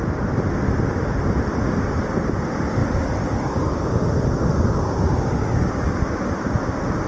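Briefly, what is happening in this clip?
Ocean surf washing on a sandy beach, with wind buffeting the microphone; a steady rushing noise with no distinct events.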